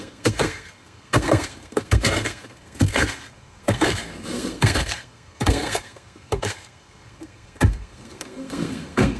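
A shovel scraping crushed gravel out of the plastic bed of a tipped dump cart, the stones sliding and pouring out in repeated gritty strokes about once a second. A sharp knock near the end.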